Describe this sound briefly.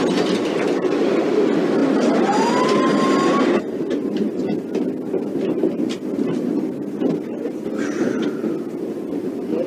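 Tram running on its rails, a steady rumble heard from inside the car.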